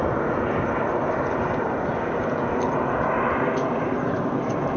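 Steady rushing noise of jet aircraft at a distance, the Frecce Tricolori's Aermacchi MB-339 jets, swelling slightly in the middle.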